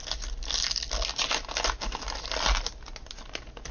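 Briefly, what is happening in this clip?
Wrapping crinkling and tearing as a 2008 SPX Baseball box of trading cards is opened and its foil packs are handled. The crinkling comes in two longer bouts, with scattered sharp clicks and taps between them.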